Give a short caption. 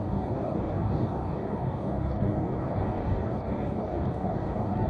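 Steady engine and airflow noise inside the cockpit of a single-engine light airplane gliding with the engine throttled back to idle for a power-off landing.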